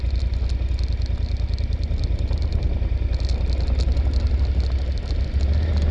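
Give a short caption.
Yamaha Super Ténéré motorcycle's parallel-twin engine running steadily, heard from a camera on the bike, with clatter and knocks as the bike jolts over a very rough rocky track.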